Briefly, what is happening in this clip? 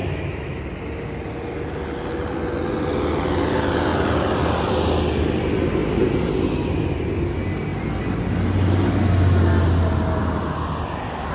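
A procession of diesel tractors, with a few cars among them, driving past one after another on a wet road: a steady low engine hum under tyre noise, each engine note sliding down in pitch as it goes by.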